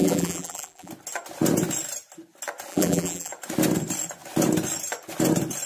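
Kisan Kraft KKC SP6522 two-stroke chainsaw being pull-started: about six quick pulls of the recoil starter, each cranking the engine briefly, and it never settles into running. This is the machine's starting problem.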